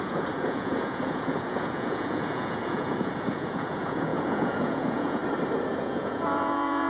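Freight cars of a passing freight train rolling by, with a steady rumble and rattle of wheels on rail. In roughly the last second a steady multi-note ringing tone comes in over it, then the sound cuts off suddenly.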